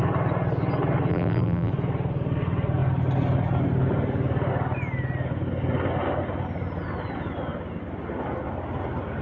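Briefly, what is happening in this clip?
UH-60M Black Hawk helicopter flying past.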